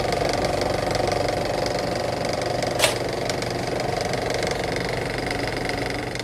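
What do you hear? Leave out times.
Film projector running.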